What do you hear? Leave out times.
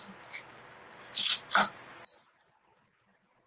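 A chef's knife slicing through spinach leaves and stems on a wooden cutting board.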